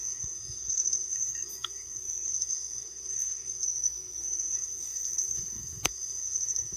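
Crickets chirping in a steady high trill, with one sharp click about six seconds in.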